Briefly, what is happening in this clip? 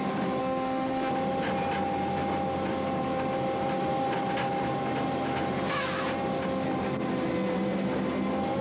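Pemberton tourist tram running along the line at a steady speed.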